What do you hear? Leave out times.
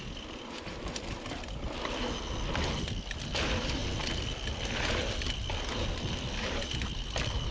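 Mountain bike riding down a dirt downhill trail: tyre and trail noise with the bike's rattle.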